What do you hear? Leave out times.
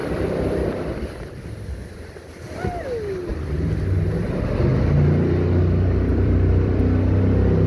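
Jet boat engine running on the water, with wind buffeting the microphone and water rushing past.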